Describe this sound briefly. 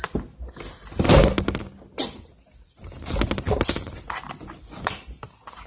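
Irregular knocks, bumps and rustles.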